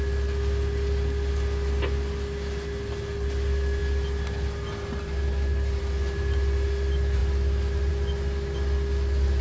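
Pilot boat's engines running at a steady drone, heard from inside the wheelhouse, with a steady hum over it. A brief clatter about nine and a half seconds in.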